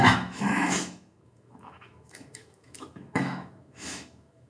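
A person retching over a basin, deliberately bringing up undigested food: a loud, drawn-out heave in the first second, then two shorter retches about three and four seconds in.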